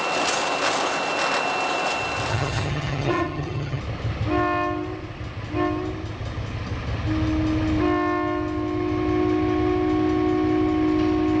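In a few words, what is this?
train horn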